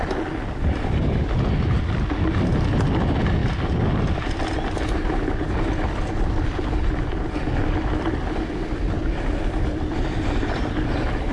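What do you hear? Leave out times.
Mountain bike riding along a forest trail.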